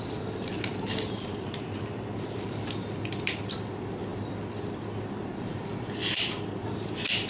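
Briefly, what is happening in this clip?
Kitchen shears snipping along the backbone of a raw chicken.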